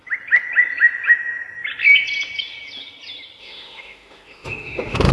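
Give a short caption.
Small birds chirping and twittering.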